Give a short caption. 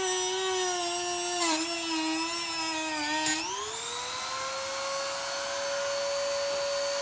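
Dremel rotary tool with a cut-off wheel cutting into an ATV tire beside the rim to get a stuck bead off.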